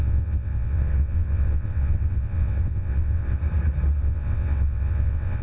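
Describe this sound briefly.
Steady low rumble of wind buffeting and road vibration on a handlebar-mounted GoPro HD2 camera while riding a road bike, loud and unbroken throughout.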